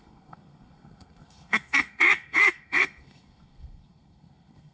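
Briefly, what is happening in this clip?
Mallard duck call blown in three runs of loud, evenly spaced quacks.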